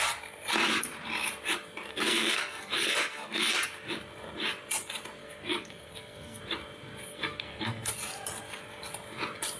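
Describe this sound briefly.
Freezer frost crunching in a run of short, crisp, irregular bursts, more than a dozen, some close together.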